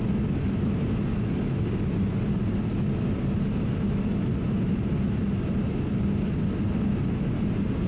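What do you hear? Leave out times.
Steady cabin noise of a Boeing 787-9 in cruise, heard from an economy seat inside the cabin: a constant low rush of airflow and engine noise with no change in level.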